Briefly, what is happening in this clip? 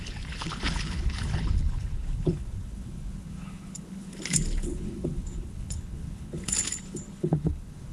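Fishing tackle clinking and jangling as a small bass is reeled in and lifted into a kayak.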